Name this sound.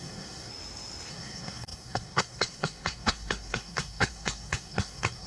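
wood chopping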